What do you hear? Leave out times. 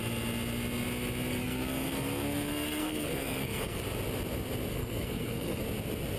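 Sport bike engine running at speed under a steady rush of wind and road noise, heard from the bike itself.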